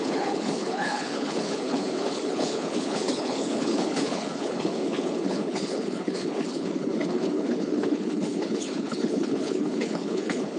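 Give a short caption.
A train running through a tunnel, heard from inside a carriage: a loud, steady rumble of wheels on rail with rail-joint clicks.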